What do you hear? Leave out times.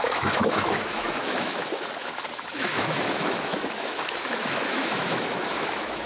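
Sea water lapping and sloshing against rocks.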